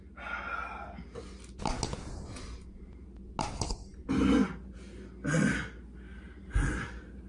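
Worn-out wrestlers' heavy breaths and groans, a short one every second or so in the second half, with two pairs of sharp slaps or knocks around one and a half and three and a half seconds in.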